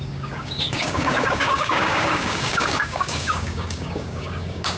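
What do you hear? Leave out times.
Chickens clucking quietly while foraging.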